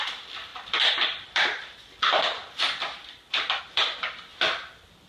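Small furniture-assembly hardware rattling in a plastic hardware tray as it is picked through by hand, with about eight sharp clattering rattles.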